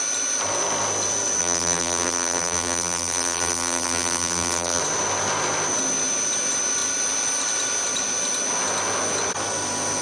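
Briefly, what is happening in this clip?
Hafco HM 54GV milling machine running.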